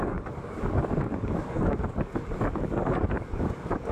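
Express passenger train running at speed, its wheels rumbling on the rails, with wind rushing hard over the microphone.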